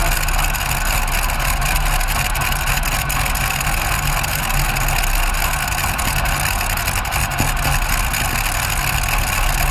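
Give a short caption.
Twin Rolls-Royce Griffon V12 aero engines of a heavy modified pulling tractor idling loudly and steadily, heard from the driver's seat.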